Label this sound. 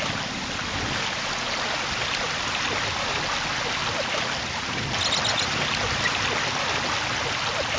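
ambience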